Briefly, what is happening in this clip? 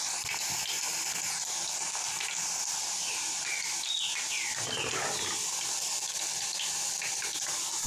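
Green banana slices deep-frying in hot oil in a steel pot: a steady sizzle with scattered crackles and pops.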